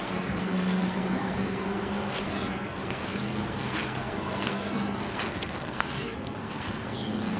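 A small bird chirping: short high chirps repeated every second or two, over a faint steady low hum.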